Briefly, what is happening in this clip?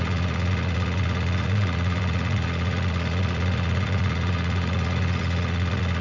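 Cine film projector running with a steady, unchanging hum.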